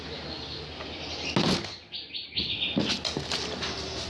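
Plastic water bottle landing on a table with one sharp thud about one and a half seconds in, followed a second later by several light knocks and clatter as it is handled again. A few short bird chirps come between.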